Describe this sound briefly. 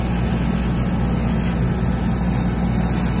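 A painting booth's twin exhaust fans and an air compressor run with a steady hum.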